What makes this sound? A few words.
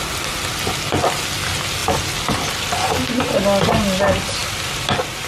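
frying onions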